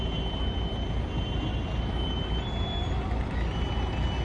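Escorts Hydra crane's diesel engine running hard with a steady low throb, and a thin high whine that shifts slightly in pitch.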